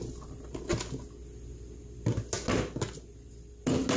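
Rice mixture tipped out of a plastic bowl into a springform pan: scraping and handling noise with several sharp knocks. One knock comes about a second in, a pair comes a little after two seconds, and the loudest cluster is near the end.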